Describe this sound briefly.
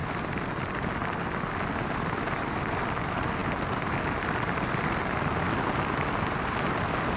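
Wind rushing over a handlebar-mounted camera's microphone, with the tyre noise of a bicycle rolling on a tarmac lane.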